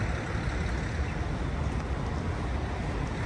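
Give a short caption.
Steady outdoor city ambience: an even hiss over a low rumble, with no distinct events standing out.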